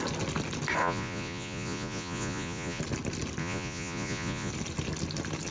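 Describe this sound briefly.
Beef steak and onions simmering in sauce in a pan, a steady sizzle and bubbling.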